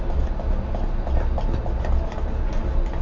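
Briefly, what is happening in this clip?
A fork beating thick yogurt and gram-flour paste in a steel bowl: quick, irregular clicks and taps of the fork against the bowl, to beat out every lump.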